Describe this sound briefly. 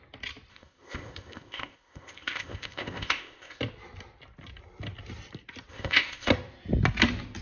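Irregular clicks, taps and knocks of a toilet seat and its mounting brackets being handled, lined up and tightened on a wall-hung toilet.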